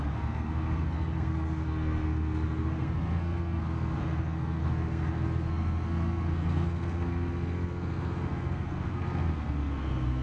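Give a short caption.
2002 Gillig Advantage transit bus with a Cummins ISC diesel and Voith 864.3E automatic transmission, driving and heard from inside the bus.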